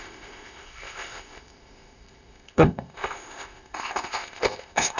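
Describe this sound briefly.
Plastic packaging bag crinkling as a small part is unwrapped by hand.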